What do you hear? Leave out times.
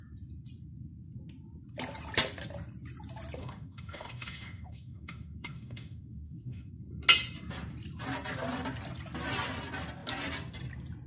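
Coconut milk and water poured in several batches from a jug and a steel vessel into a large aluminium cooking pot of masala, splashing into the liquid.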